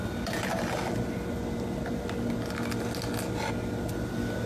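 A spoon stirring sugar syrup into crushed strawberries in a ceramic bowl, heard only as a few faint, soft clicks and scrapes over near silence.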